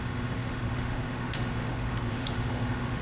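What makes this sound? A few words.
pliers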